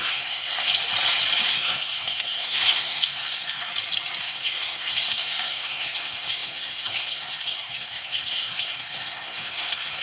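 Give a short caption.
Boiled, peeled potatoes deep-frying in hot oil in a small pan: a loud, steady sizzle with fine crackling.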